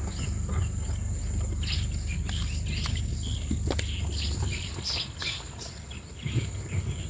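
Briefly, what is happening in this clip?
Birds chirping in short, scattered calls over a steady high-pitched insect drone, with a constant low rumble underneath.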